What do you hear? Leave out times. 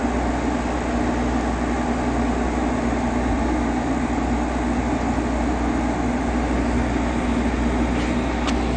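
Hisense 8000 BTU portable air conditioner running steadily, its fan blowing over a constant low compressor hum. The compressor is running again on a newly replaced capacitor, a sign the unit is cooling.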